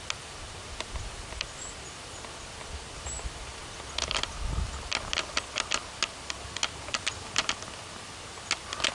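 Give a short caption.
An American mink moving about in crusted snow: scattered sharp clicks.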